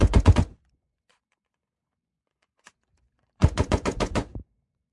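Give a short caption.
AR-style rifle fired in two rapid strings of about six shots each, a Bill drill.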